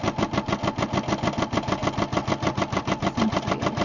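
Brother SE425 embroidery machine stitching at speed, a rapid, even clatter of needle strokes at about ten a second. It is sewing the placement line for an applique letter.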